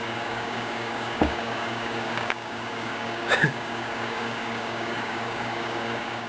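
A steady low electrical or motor hum, with a few brief sharp knocks and clicks over it, the loudest a quick double knock about three and a half seconds in.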